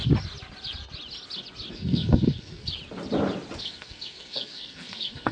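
Small birds chirping rapidly and continuously, with three louder, dull low bursts about half a second, two and three seconds in.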